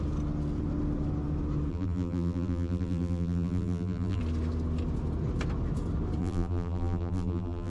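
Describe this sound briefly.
Naturally aspirated 1.6-litre Toyota 4A-GE 20-valve four-cylinder of an AE101 Corolla running under load, heard from inside the cabin.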